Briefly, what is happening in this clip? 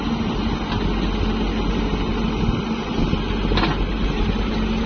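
Diesel engines of a Hyundai 140 excavator and a Sonalika 750 tractor running steadily as the excavator tips a bucket of earth into the trolley and the tractor pulls the loaded trolley away.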